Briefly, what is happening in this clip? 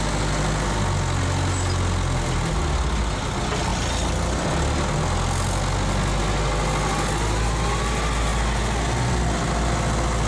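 Unimog truck's diesel engine running as it drives over the off-road trial course, its revs rising and falling.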